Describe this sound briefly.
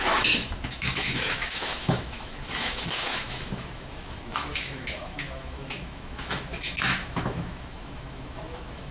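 Hands handling trading cards: a string of sharp, irregular clicks and taps as cards are flicked, squared and set down.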